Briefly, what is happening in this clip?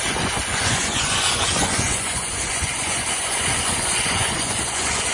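Brazing torch flame burning at the copper refrigerant lines with a steady rushing roar, with a few brief louder surges.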